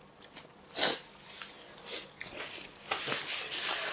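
Eating sounds close to a clip-on microphone: chewing and small mouth clicks, with one sharp click about a second in, like a spoon against a plastic container. A papery rustle starts about three seconds in, from a paper napkin being handled.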